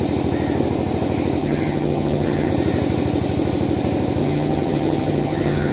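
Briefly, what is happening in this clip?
A small engine running steadily at a constant speed, an even drone with no change in pitch.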